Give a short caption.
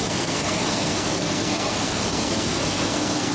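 Maxis fully automatic carpet washing machine running while it washes a carpet: a steady mechanical hum under an even hiss.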